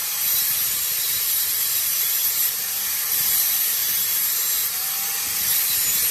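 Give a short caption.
Angle grinder with a cutting disc running and cutting into a steel 14-tooth chain sprocket held in a vise: a steady grinding hiss over a faint, wavering motor whine.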